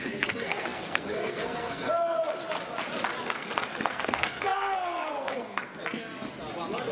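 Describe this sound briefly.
Busy fencing-hall ambience: many voices talking at once in the background, with scattered sharp taps and clicks from the men's foil bout's footwork and blades on the piste.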